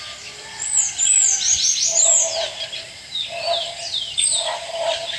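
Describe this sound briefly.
Several small birds chirping and calling, with many short high chirps throughout.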